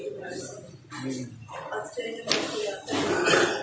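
Paper pages of a small book being turned, with soft murmuring and throat-clearing sounds from a man and a sharp click about two and a half seconds in.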